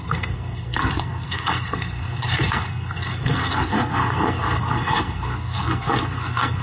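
Sand being dug out by hand around a stuck pickup's rear tyre: irregular scratchy scrapes and scoops, a few a second.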